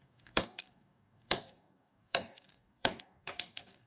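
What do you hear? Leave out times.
A hammer striking the small parts of a broken-down Bluetooth speaker on concrete.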